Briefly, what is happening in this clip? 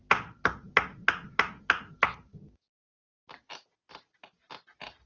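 Foley knocks standing in for a horse's hoofbeats.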